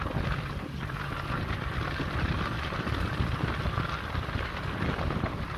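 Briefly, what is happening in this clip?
Motorcycle riding along at a steady speed: the engine runs under a constant rush of wind noise on the microphone.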